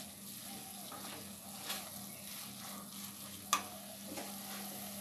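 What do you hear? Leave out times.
Silicone spatula stirring and scraping grated coconut and sugar filling in a nonstick pan, with a faint steady sizzle as the moisture drawn out by the sugar cooks off. A few sharp taps of the spatula on the pan.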